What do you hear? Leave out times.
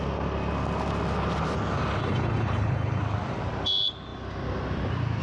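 Road noise, engine and wind from a motor scooter riding through town traffic, a steady rumble throughout.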